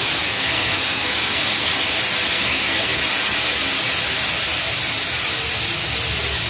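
Hot sugar syrup poured into a wok of semolina roasted in ghee, hissing and sizzling steadily as it hits the hot pan. The hiss eases slightly near the end.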